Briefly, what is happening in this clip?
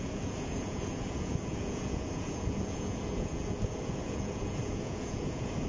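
Metro train running through a tunnel: a steady rolling rumble of wheels on rail, with a thin, steady high whine over it.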